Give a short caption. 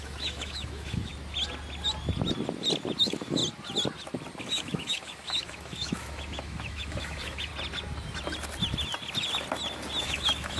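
Newly hatched ducklings peeping: many short, high cheeps in quick succession, with some rustling as they are handled in the straw nest.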